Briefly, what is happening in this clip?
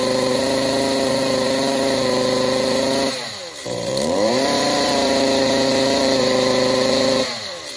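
Stihl MS 192 top-handle two-stroke chainsaw engine running rough and unsteady at idle.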